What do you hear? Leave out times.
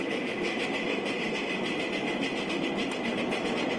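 Little Engines 2-6-0 ride-on live steam locomotive running steadily along the track.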